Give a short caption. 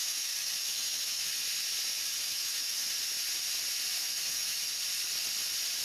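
Milling machine spindle driving a 5/16-inch twist drill through 316 stainless steel plate.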